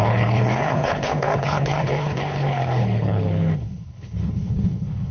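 Mud-bogging truck's engine revving hard as it churns through deep mud, its pitch rising and falling, with clatter over the top. About four seconds in it drops away sharply, and a lower, steadier engine drone follows.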